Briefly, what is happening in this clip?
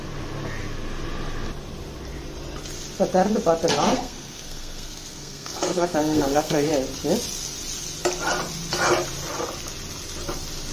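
Potatoes sizzling as they fry in a stainless steel kadai, with a metal spoon stirring them and clinking and scraping against the pan.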